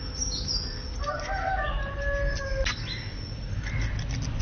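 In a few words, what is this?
fish scaling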